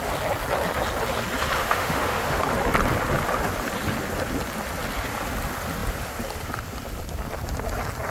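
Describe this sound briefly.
Skis sliding and hissing over soft fresh snow.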